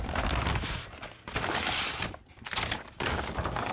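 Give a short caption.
Paper rustling and crinkling as a folded letter is drawn out of an envelope and opened flat.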